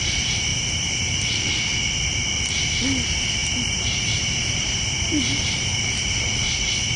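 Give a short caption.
Night insect chorus: crickets and katydids trilling steadily at several high pitches.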